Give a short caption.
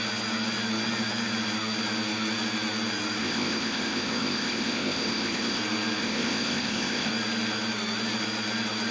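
Tricopter's motors and propellers running with a steady whine, heard close up from a phone mounted on the craft.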